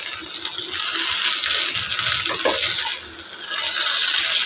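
Fusilli pasta with vegetables and melted cheese sizzling gently in a non-stick pan while a wooden spatula stirs and turns it, with a few soft scrapes and knocks.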